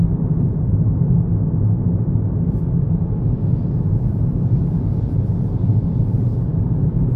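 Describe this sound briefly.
Car driving at expressway speed, heard from inside the cabin.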